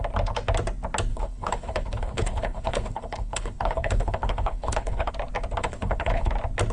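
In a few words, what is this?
computer keyboard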